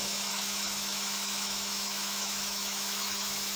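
Haas CNC mill running a finishing pass on a hardened 20CV steel knife blade with a PVD-coated end mill at 72 inches a minute: a steady spindle hum under an even, high hiss of air blast.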